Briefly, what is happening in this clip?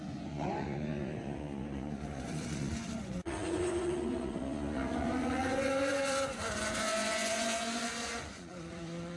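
McLaren F1 GTR's V12 idling steadily and loudly.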